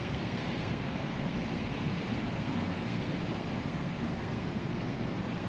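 MBTA Green Line Type 7 light-rail car rolling slowly in toward the platform: a steady rumble and rushing noise.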